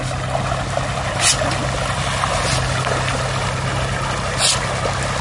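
A shoal of pond fish thrashing and splashing at the surface in a feeding frenzy, with two short splashy hisses, about one and a half seconds in and near the end, as scoops of feed pellets hit the water. A motor hums steadily underneath.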